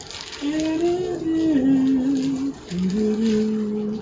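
A person humming a slow tune: held notes stepping down in pitch, a short break near three seconds in, then a lower held note.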